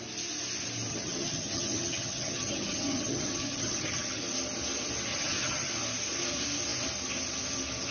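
Kitchen tap running steadily onto finely chopped cabbage in a bowl as it is rinsed by hand.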